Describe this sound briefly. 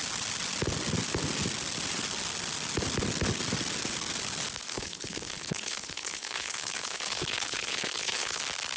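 Black Scorpion Grand Slam multi-tube fan fountain firework spraying sparks with a loud, steady hiss full of crackling.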